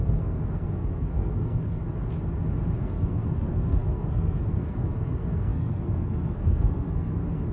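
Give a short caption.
Steady low rumble of a car's engine and tyres on a snow-covered highway, heard from inside the cabin.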